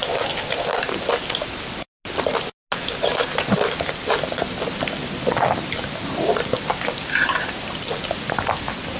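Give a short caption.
Close-miked eating of black bean sauce instant noodles: wet chewing and biting with many short, sharp clicks, irregular and without a steady rhythm.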